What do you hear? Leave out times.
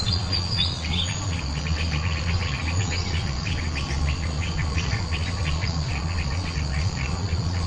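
Outdoor ambience of insects droning steadily at a high pitch.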